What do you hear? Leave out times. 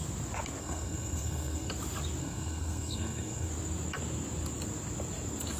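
Steady high-pitched insect chorus.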